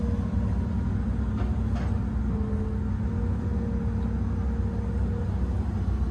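Old Hitachi hydraulic excavator's diesel engine running steadily while it digs, heard from inside the cab, with a steady whine over the drone and a few short clicks.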